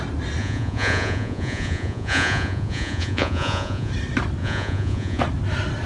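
A woman breathing hard and gasping from exertion during jump lunges, her legs worn out. Short sharp taps come about once a second.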